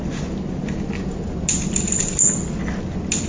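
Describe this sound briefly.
A cat eating wet canned pâté from a plate: wet chewing and mouth sounds, with the small bell on its collar tinkling in short, high bursts as its head moves.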